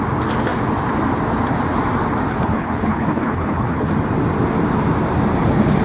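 Steady low outdoor background rumble with a few faint clicks near the start and about two and a half seconds in.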